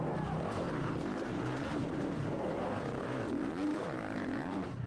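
Enduro dirt bike engines revving as the bikes ride past close by, the pitch rising and falling with the throttle.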